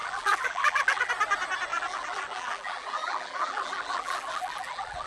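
Loud, continuous laughter that tails off slightly near the end.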